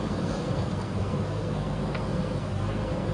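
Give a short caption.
JCB 3DX backhoe loader's diesel engine running steadily under load as the rear backhoe arm digs wet soil.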